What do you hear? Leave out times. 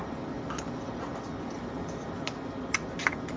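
Light clicks and taps of hands handling hard plastic gear, a portable espresso maker being opened, a coffee capsule fitted and its parts screwed together, over a faint steady hiss.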